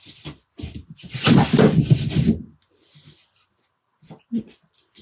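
A wooden craft board being shifted and turned on a paper-covered work table: faint small rustles and ticks, then a louder scrape and knock lasting about a second, a little over a second in.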